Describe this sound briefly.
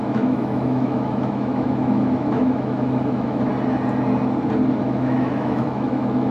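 HP 7550A pen plotter running a demo plot: a steady electric hum and whine from its motors, with a few faint clicks as the pen carriage works.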